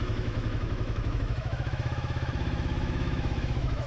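Motorcycle engine catching at the very start and then running at low revs with an even, rapid pulse as the bike rolls off slowly.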